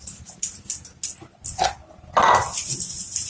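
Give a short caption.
Light clicks and taps of hands handling dough balls on a wooden rolling board.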